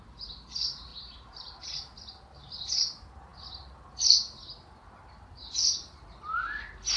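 Baby sparrows giving short, high begging chirps in an irregular string, about a dozen of them, with one lower rising note near the end.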